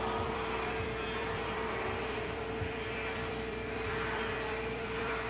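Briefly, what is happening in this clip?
CNC lathe spindle running with a steady whine while a carbide turning insert cuts a metal hose barb connector, giving a continuous hissing, grinding cutting noise.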